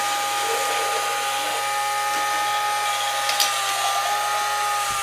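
A small electric motor, most likely the toy track set's, running with a steady whine. A couple of sharp clicks come near the end.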